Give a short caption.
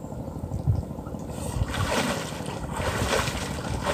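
Water splashing and trickling as a person wades through a shallow reservoir.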